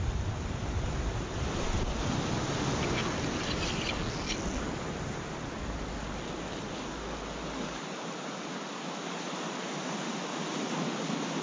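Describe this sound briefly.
Sea surf washing in and out over rocks.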